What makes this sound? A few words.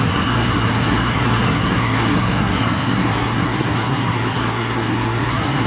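refrigeration compressor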